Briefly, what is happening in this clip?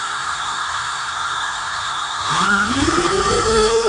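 A small racing quadcopter's four brushless motors (Lumenier 2206, 2000kV) with 5040 props spin steadily with a hiss while armed on the ground, heard from its onboard camera.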